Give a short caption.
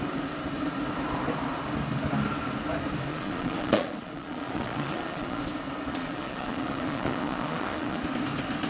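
Steady machine hum of tyre-shop equipment.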